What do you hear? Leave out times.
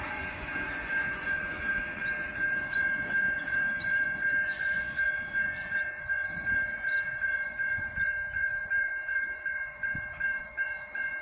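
Adelaide 4000 class electric multiple-unit train running through the station with rail rumble and a steady electrical whine.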